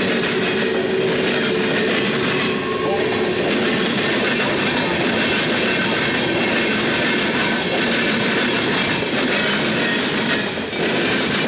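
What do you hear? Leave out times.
Freight train of tank cars and gondolas rolling past at close range, its wheels clicking steadily over rail joints.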